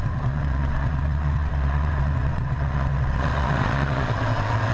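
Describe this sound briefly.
Race truck's engine heard from inside the cab, running loud and steady with its pitch slowly rising and falling as the throttle is worked around the oval.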